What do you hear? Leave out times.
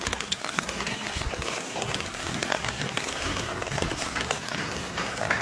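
Gentle winter rain pattering on an umbrella overhead: a dense, irregular patter of small drop ticks over a steady hiss.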